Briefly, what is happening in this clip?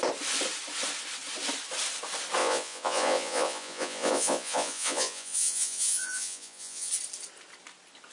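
Plastic bag rustling and crinkling as a hand rummages through it.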